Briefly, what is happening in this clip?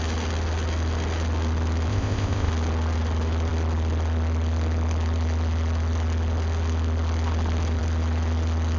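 Cessna 152's Lycoming O-235 four-cylinder engine and propeller at full throttle through the takeoff roll and lift-off, heard inside the cabin as a loud, steady, deep drone.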